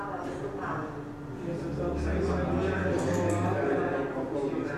Český Krumlov, Tschechische Republik - Restaurace U Zelené Ratolesti
Český Krumlov, Tschechische Republik, Restaurace U Zelené Ratolesti, Plešivec 245, 38101 Český Krumlov
Český Krumlov, Czech Republic, 7 August